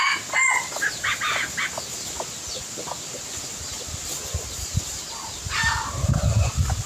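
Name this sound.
rooster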